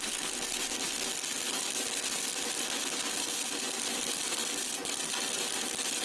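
DC stick-welding arc from an Everlast PowerUltra 206Pi running a 5/32-inch rod at about 135 amps: a steady sizzling-bacon crackle as the bead is laid.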